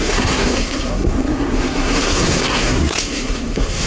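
Soft scuffing and shuffling of a Weddell seal shifting its heavy body on packed snow, with a few short sharp clicks, the strongest about three seconds in.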